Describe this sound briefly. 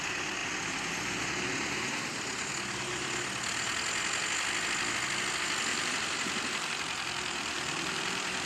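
A farm tractor's diesel engine and a milk truck's engine running hard as the tractor tries to tow the truck out of deep mud.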